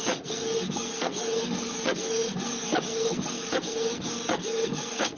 Sound effects > Objects / House appliances
canon pixma print colour1
Recording of a Canon Pixma TS3720 all-in-one printer. To get this recording, the microphones were placed inside the edge of the printer. Then we set the printer off. Do not attempt this yourself without an expert assisting you, as I had a printers expert with me when setting this up.
ASMR, Canon, Canon-Pixma, computer, ink-jet, Inkjet, mechanical, nk-jet, nostalgia, office, Pixma, printer, printing, robot, technology, work